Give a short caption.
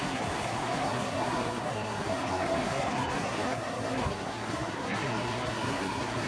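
CAF Urbos tram passing close by on street track: a steady rumble of wheels on rails.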